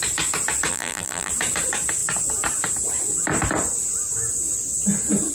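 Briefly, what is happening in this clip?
Tap shoes striking a wooden board in irregular rhythms.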